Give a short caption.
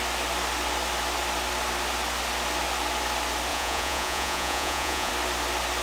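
Steady, even hiss with a faint hum underneath, unchanging throughout.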